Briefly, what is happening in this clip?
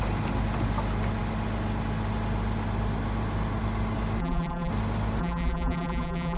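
Heavy diesel engine of earthmoving machinery running steadily at an even pitch.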